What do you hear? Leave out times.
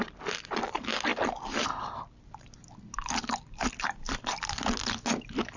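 Close-miked eating of large red shrimp: repeated biting and chewing, with many sharp crunches, wet clicks and smacks, and a few longer rustling stretches.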